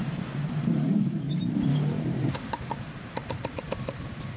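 A low engine rumble of passing traffic, which fades after about two and a half seconds. Then comes a quick run of about a dozen sharp knocks, several a second.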